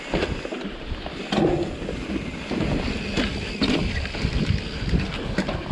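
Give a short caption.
Mountain bike riding over a leaf-covered dirt trail: a steady rush of tyre and trail noise with wind on the microphone, broken by scattered clicks, knocks and rattles from the bike.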